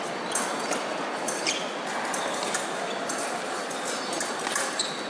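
Fencing blades clashing: scattered sharp metallic clinks, a few of them ringing briefly, the sharpest about four and a half seconds in, over the steady murmur of a large hall full of people.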